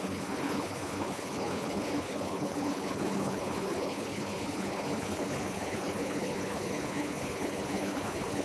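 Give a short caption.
MC-130J Commando II's four Rolls-Royce AE 2100 turboprop engines. A steady low drone is heard inside the cockpit.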